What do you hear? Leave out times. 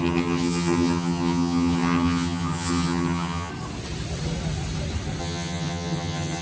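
Compressed-air paint spray gun hissing over a machine running steadily underneath.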